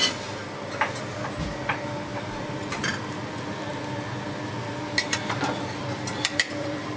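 Metal spoon tapping and scraping on a porcelain plate as puree is spread, giving a few light clinks at irregular intervals, over a steady background hum.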